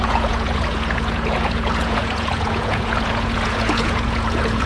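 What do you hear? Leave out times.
Kayak under way on an electric motor: water splashing and washing along the hull, over a steady low motor hum.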